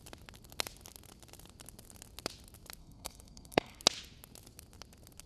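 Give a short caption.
Fire crackling: a soft steady hiss with irregular sharp pops and snaps, a few of them much louder.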